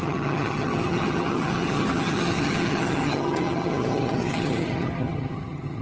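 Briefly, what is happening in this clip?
Freight train horn blowing four separate blasts.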